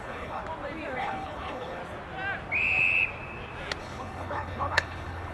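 A field umpire's whistle gives one short, steady, high blast about halfway through, among players' calling voices. A sharp knock follows near the end.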